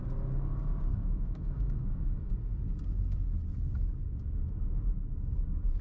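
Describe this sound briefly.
Porsche Macan's 2.0-litre turbocharged four-cylinder engine under way, with steady road and tyre rumble, heard from inside the cabin. The engine note rises and falls as the driver accelerates and eases off through the bends.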